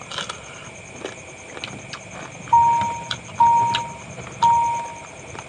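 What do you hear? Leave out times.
Crab mukbang eating sounds: cracking and sucking small cooked talangka crab shells and chewing, in scattered clicks and crunches.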